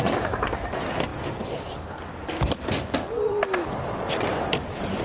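Skateboard wheels rolling over the skatepark's surface, with several clacks of the board and a sharper knock about two and a half seconds in.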